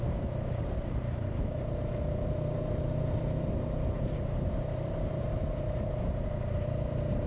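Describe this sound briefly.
Honda Rebel 500 motorcycle's parallel-twin engine running while riding at around 30 to 40 mph, mixed with steady wind rush and road noise.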